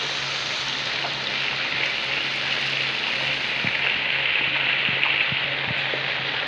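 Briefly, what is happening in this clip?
Chicken livers sizzling in their juices in a pan, a steady hiss with scattered small pops and crackles.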